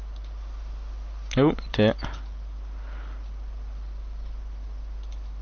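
A few faint, scattered clicks of a computer mouse over a low, steady hum.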